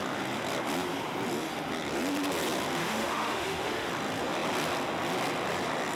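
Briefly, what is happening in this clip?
Several motocross bikes racing, their engines revving up and down in an overlapping din that echoes around a large indoor arena.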